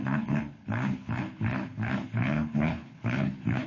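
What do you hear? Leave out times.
Six-wheel dump truck's diesel engine, first a low idle hum.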